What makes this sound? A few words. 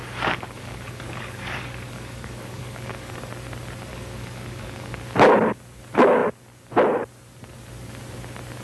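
bang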